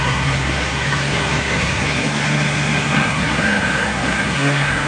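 Jaguar E-Type's straight-six engine running at steady revs on a rolling-road dyno while its new fuel injection is mapped for air-fuel ratio, with a thin high whine above it. The engine note dips briefly about three seconds in and settles a little higher soon after.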